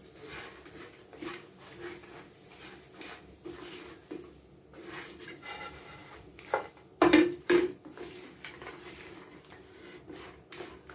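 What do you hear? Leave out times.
A spatula scraping and clicking against a frying pan as crispy dried anchovies (dilis) are stirred and turned, in a steady run of short scrapes.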